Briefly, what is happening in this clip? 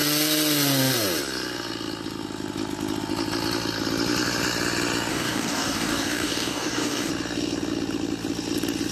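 Two-stroke chainsaw at full throttle cutting through a fallen log, its pitch wavering under the load.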